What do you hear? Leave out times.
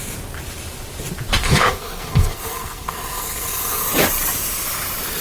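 A pencil marking out ash boards on a workbench.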